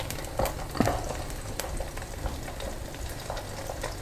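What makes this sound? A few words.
frying food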